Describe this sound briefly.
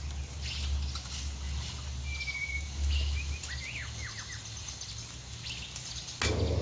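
Birds chirping.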